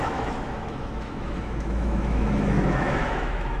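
Road traffic heard from inside a car: a continuous low vehicle rumble with road noise, louder through the middle.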